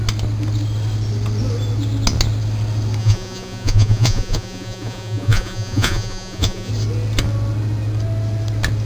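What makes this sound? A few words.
wrench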